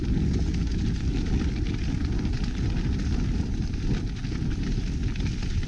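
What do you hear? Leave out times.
Wind rushing over an action camera's microphone with the rumble and rattle of a mountain bike's tyres and frame on a snowy, stony track at speed.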